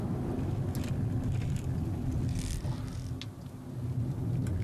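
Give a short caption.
Volkswagen Vento's 1.2 TSI four-cylinder turbo petrol engine and tyre noise while driving. A low, uneven rumble swells and fades throughout.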